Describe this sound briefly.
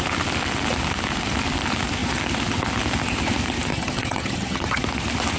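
Light rain pattering on an umbrella: many small drop taps over a steady hiss.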